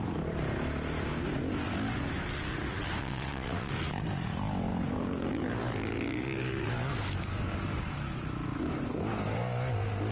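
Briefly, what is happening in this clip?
Several motocross dirt bikes racing, their engines revving up and down as the riders accelerate and shift, the engine notes overlapping.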